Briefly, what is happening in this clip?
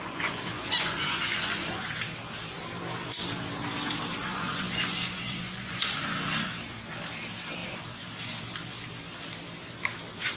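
Macaques giving a few short, sharp, high-pitched squeals.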